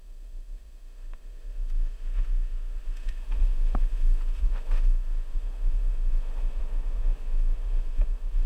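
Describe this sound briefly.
Wind rumbling over the camera microphone as an Oset electric dirt bike rides across bare rock, with the faint steady whine of its electric motor and a few sharp knocks from the wheels and chassis.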